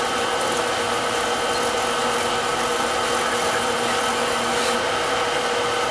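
A steady hum of several fixed tones over a hiss. Faint scratching of a felt-tip pen on paper comes through now and then.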